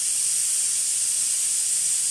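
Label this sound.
pressure cooker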